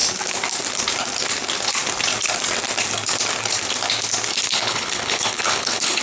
Into an underground cement mine, water is falling on rocks. It makes calcite concretions.